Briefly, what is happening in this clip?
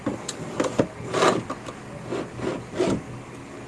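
Irregular clicks and knocks, with some rubbing, from a sliding mirror door being handled and fitted against a vanity cabinet and its metal slide rails.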